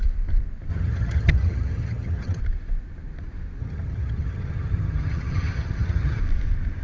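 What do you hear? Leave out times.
Skis sliding and scraping over packed, groomed snow at speed, a steady hiss that swells and eases with the turns, under a constant low rumble of wind buffeting the microphone.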